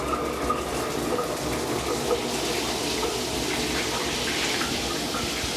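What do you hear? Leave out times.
Water pouring steadily from a large square rain shower head, falling into the shower.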